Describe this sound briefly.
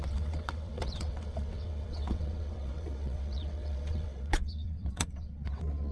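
Clicks, knocks and rustling of a coiled rubber garden hose and plastic gear being handled in a caravan's exterior storage hatch, over a steady low rumble.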